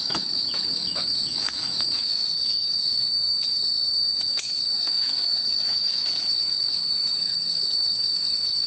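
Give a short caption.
Loud, steady, high-pitched drone of insects.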